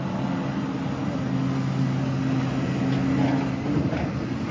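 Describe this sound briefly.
New Holland self-propelled forage harvester chopping maize, its big engine running steadily under load, with a tractor and trailer running alongside.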